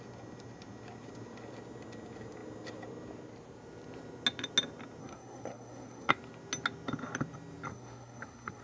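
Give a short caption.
A tool striking metal: a few scattered sharp clicks.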